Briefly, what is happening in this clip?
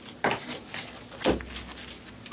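Trading cards being handled as a stack of 2023-24 Panini Donruss basketball cards is flipped through: scattered soft clicks and snaps of card stock.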